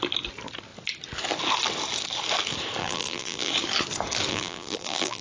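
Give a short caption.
Two people biting into and chewing fried chicken and corn on the cob, with irregular sharp crunches.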